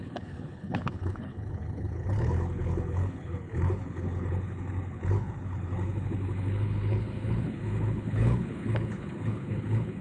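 Diesel engine of a JCB 3DX backhoe loader running under load as the machine drives and raises its loader bucket. The engine note swells and eases, with a few brief clicks along the way.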